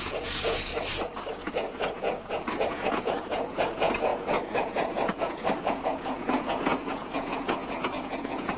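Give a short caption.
Small narrow-gauge steam locomotive of a rubble railway.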